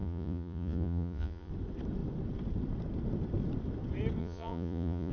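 Wind buffeting the microphone of a handlebar-mounted camera on a moving road bike, over the steady rumble of its tyres on rough asphalt. A few short rising chirps come in about four and a half seconds in.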